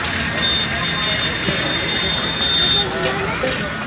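Indistinct distant chatter over a steady outdoor hum, with a thin, high, steady whine for about two and a half seconds.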